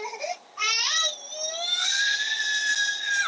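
A toddler wailing in a high voice: short whimpers and a rising whine about half a second in, then one long wail held at a steady pitch for about a second and a half that cuts off sharply.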